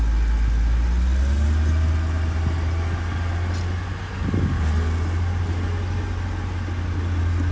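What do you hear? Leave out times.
Diesel engine of heavy earthmoving machinery running with a deep, steady hum, its revs dipping and picking up again a few times.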